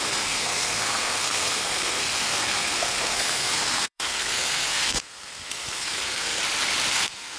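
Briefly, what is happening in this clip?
Small forest waterfall, its thin stream splashing down over rocks in a steady hiss.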